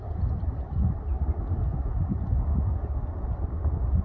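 Low, uneven rumble of wind buffeting the microphone in an open field, rising and falling in gusts with no clear animal call over it.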